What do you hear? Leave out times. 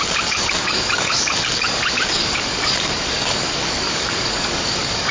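A steady drone of forest insects with high, even tones, broken by bulbul calls in short chattering bursts.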